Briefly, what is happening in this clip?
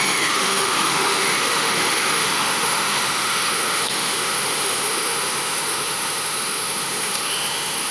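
Steady outdoor ambience: a constant high, thin insect drone over a wide even hiss.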